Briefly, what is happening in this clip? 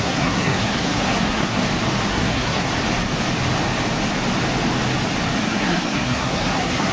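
Tammermatic T700 car wash drying blowers running: a steady, loud rush of air with a low hum underneath, at an even level throughout.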